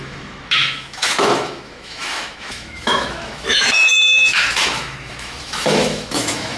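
A hammer strikes the back of an axe head driven into a log, two blows under a second apart, splitting the wood. Then comes metallic clanking with a brief ringing as the axe heads and split halves fall on the tile floor, and a heavy wooden knock near the end.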